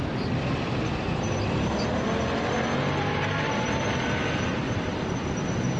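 Steady road traffic noise on a busy street, swelling about three seconds in as a vehicle passes.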